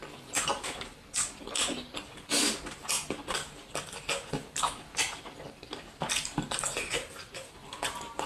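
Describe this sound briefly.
A person chewing meat close to the microphone: faint, irregular wet smacks and clicks of the mouth.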